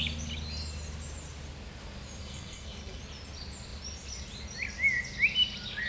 Chaumont-Gistoux, Belgique - Rural landscape
A rural landcape, with Common Wood Pigeon, Great tit, House Sparrows and too much planes.